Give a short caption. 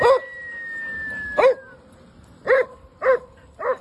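Dogs at play.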